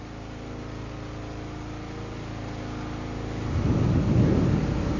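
Steady low mechanical hum from a motor or engine, with a louder rumble swelling about four seconds in and easing off again.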